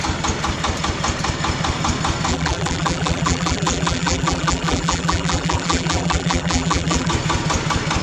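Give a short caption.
Jiangdong diesel engine on a homemade tractor, running steadily with an even, rapid chugging beat.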